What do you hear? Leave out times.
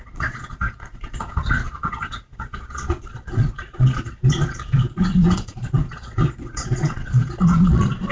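Blue-tongued skink eating scrambled egg close to the microphone: irregular wet clicks and smacks as it bites, chews and laps the food.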